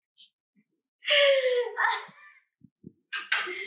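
A woman laughing: a loud, breathy burst about a second in that falls in pitch, then a second laughing breath near the end, with a couple of faint clicks in between.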